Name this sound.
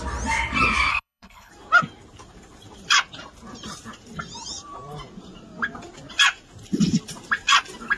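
duck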